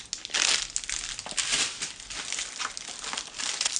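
Plastic packaging crinkling and rustling as it is handled, in irregular crackles with no steady rhythm.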